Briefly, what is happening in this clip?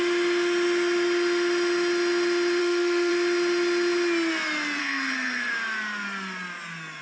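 Blendtec Designer 625 blender motor base running empty with no jar fitted, a loud steady high-speed whine.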